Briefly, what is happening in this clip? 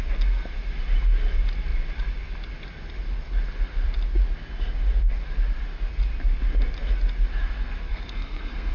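Low, uneven rumble and buffeting on the camera's microphone, swelling and dipping.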